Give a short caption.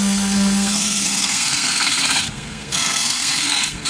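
A wood lathe with a gouge cutting into the spinning wooden disc, a loud shaving sound that breaks off and starts again about a dozen times as the tool is lifted between passes, with the lathe running underneath.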